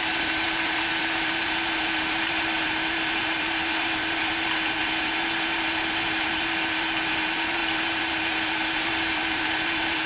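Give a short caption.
Small electric motor of a rotating display turntable running with a steady hum and whine, with a few faint ticks.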